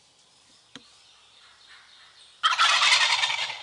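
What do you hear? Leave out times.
Wild turkey gobblers gobbling.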